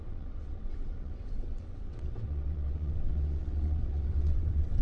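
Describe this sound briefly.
Steady low rumble of a car driving slowly, engine and road noise heard from inside or close by.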